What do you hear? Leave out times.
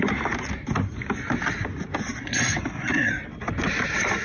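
Plastic body panel of a Polaris Sportsman 450 ATV being pushed and snapped into its grooves by hand: a run of irregular plastic clicks, taps and knocks.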